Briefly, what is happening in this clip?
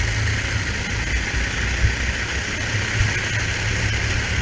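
Racing kart's engine running at speed on the track, heard from on board the kart.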